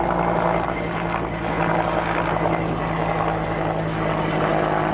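Propeller engines of a twin-engine air tanker flying low overhead, a steady drone.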